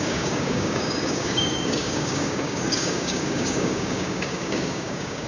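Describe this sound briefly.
Caterpillar 349E excavator travelling on its steel tracks over a steady engine rumble, the track links clanking, with several short high-pitched squeals through it.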